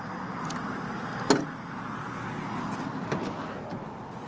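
Dodge Nitro's engine idling with a steady hum under a sharp click about one and a half seconds in, as the rear door latch is pulled open; a fainter click follows about two seconds later.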